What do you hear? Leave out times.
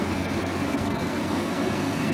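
Tractor engine running with the PTO engaged, turning a PTO shaft that drives a right-angle gearbox, with a steady whine.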